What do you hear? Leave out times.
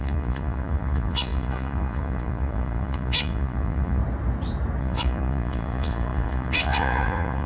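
Caged zebra finches calling: a scatter of short, sharp chirps and clicks.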